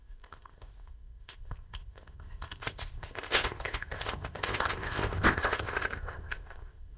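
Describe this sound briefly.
Clear plastic zip-lock bag crinkling as it is handled, opened and rummaged through.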